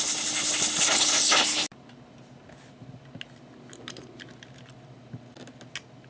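Airbrush hissing loudly as it sprays a small plastic part; the hiss cuts off abruptly about one and a half seconds in. After that come a few faint plastic clicks as a toy train motor chassis is handled.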